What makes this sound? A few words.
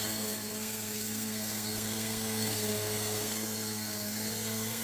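vacuum cleaner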